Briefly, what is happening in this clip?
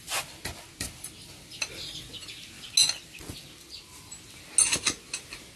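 Irregular sharp metal clinks of spanners knocking against the bolts and steel differential case of a Massey Ferguson tractor crown wheel as its bolts are worked by hand.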